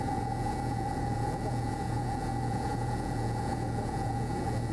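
Cabin noise of a McDonnell Douglas MD-83 with its tail-mounted Pratt & Whitney JT8D turbofans running at idle: a steady hum with a constant mid-pitched whine over a low wavering drone.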